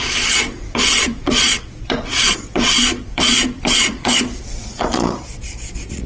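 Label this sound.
wood filing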